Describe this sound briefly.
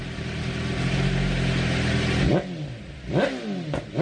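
2023 BMW S1000RR's inline-four engine through an Akrapovič full exhaust.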